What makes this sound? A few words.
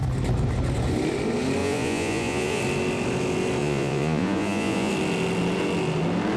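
drag car engine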